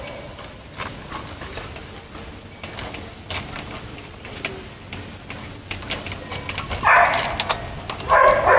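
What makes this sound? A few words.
ratchet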